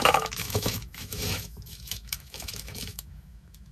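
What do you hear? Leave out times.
A pile of costume jewelry shuffled by hand: beaded necklaces, faux pearls and metal chains clicking, clinking and rustling against one another.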